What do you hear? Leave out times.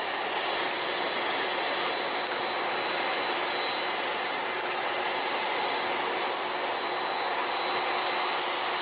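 Jet engines of a taxiing Boeing 747 freighter running at low power.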